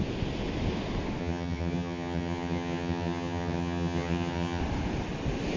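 Surf breaking and washing up a sandy beach in a steady rushing wash, with wind buffeting the microphone in low rumbling gusts.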